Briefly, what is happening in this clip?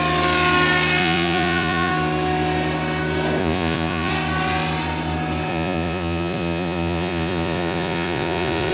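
Electric SAB Goblin 500 RC helicopter in flight.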